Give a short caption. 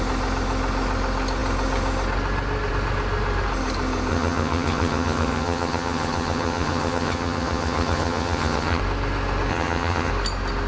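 Tow truck engine running steadily.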